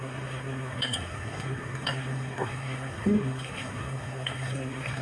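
A hand squishing and kneading a wet batter of ground lentil paste and rice flour in a glass bowl, with faint squelching, a few light clicks and a short thump a little past three seconds in, over a steady low hum.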